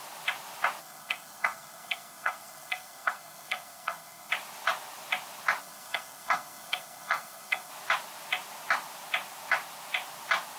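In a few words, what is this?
clock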